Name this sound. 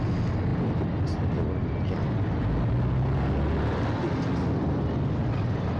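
motorcycle traffic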